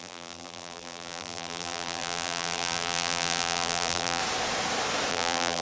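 Old furnace centrifugal blower fan running at high speed: a steady rush of air that grows louder over the first few seconds, with a faint whine coming in about halfway.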